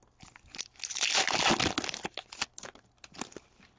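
Foil wrapper of a hockey card pack being torn open and crinkled, loudest from about one to two seconds in, followed by scattered small clicks as the cards are handled.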